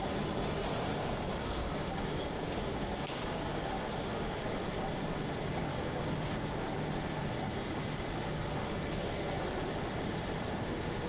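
Wide-width flexographic printing press running steadily, a dense, even mechanical noise of its rollers and drives, with one sharp click about three seconds in.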